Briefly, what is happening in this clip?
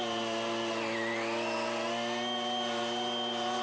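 Small two-stroke engine of a handheld gas lawn tool running near full throttle with a steady high whine.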